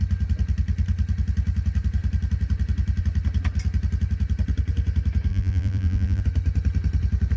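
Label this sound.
ATV engine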